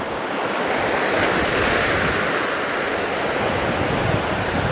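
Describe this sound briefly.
Surf washing in over a flat rocky reef and foaming across it.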